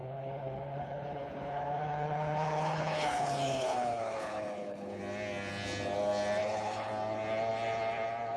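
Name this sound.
race boat engine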